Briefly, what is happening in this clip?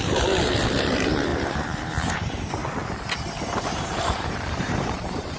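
Dirt bike engines revving as motocross bikes ride around a dirt track, the pitch climbing and dropping off several times.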